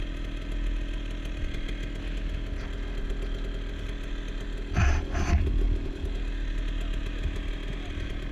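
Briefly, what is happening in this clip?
Dirt bike engine running steadily while riding over rough ground, with several sharp knocks and clatters from bumps.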